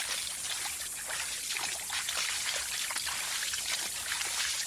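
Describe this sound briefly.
A cow moose and two calves moving about in a shallow marshy pond.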